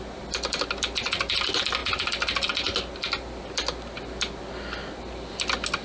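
Computer keyboard typing: a quick run of keystrokes for a few seconds, then a few scattered strokes, then another short run near the end.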